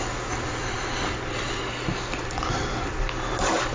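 Shrink-wrapped cardboard trading-card boxes being slid and handled on a tabletop: faint rubbing and scraping, with a few light taps near the end.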